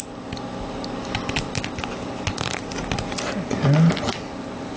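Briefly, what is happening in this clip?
Scattered light clicks and taps of small 3D-printed plastic parts being handled and pinned together with a length of filament, with a few short scraping rustles, over a steady faint hum.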